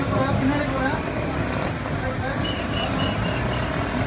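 Street traffic rumble with a crowd of voices talking over it, and a short run of high beeps near the end.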